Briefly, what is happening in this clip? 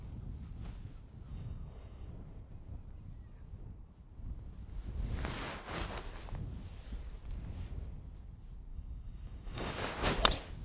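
A golf club swung at a ball on the fairway and striking it cleanly.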